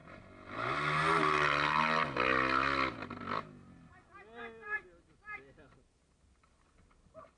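Off-road dirt bike engine revving hard for about three seconds, then dropping away, followed by people's voices shouting briefly.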